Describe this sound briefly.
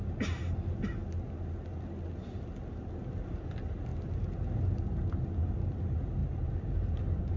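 Car road noise from inside the cabin while driving on wet roads.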